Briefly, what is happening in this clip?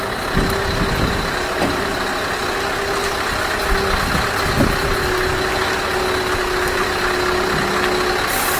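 Scania heavy truck's diesel engine running steadily as it slowly pulls a low-loader trailer carrying a large steel tank. A few short, loud sudden noises come over the engine.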